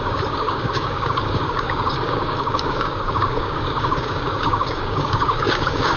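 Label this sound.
stream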